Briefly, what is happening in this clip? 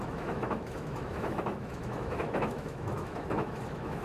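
Cabin running noise of a JR Kyushu 783 series electric train at speed: a steady low rumble with frequent irregular knocks.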